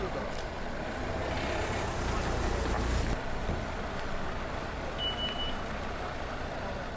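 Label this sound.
vehicle engine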